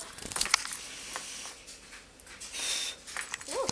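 A person blowing out a jar candle: a breathy rush of air, getting stronger about two and a half seconds in.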